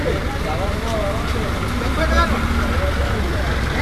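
People talking at a distance over a steady low rumble.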